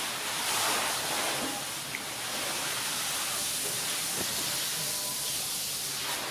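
A steady hiss of background noise, even throughout, with a faint click or two.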